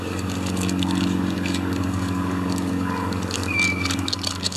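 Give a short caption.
A steady low mechanical hum, like a motor running, underneath crinkling and rustling of food packaging being handled.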